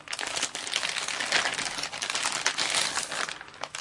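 Packaging being unwrapped and opened by hand: a dense crinkling rustle with many small crackles, easing off near the end.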